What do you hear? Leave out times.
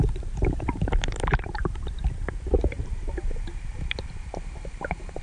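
Underwater sound heard through the camera: a steady low rumble of water with scattered clicks and knocks as the diver handles the speared fish and his gear.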